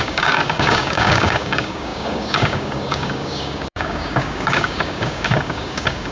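Irregular light clicks and knocks, with a denser scraping rustle about a second in.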